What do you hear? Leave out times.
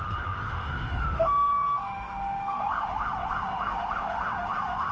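Several police car sirens sounding at once, their wailing tones rising and falling out of step with each other.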